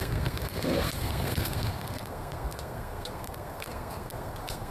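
Campfire of burning wood crackling, with sharp irregular pops, plus rustling in the first two seconds as the fire is tended; after that the pops thin out to a few a second.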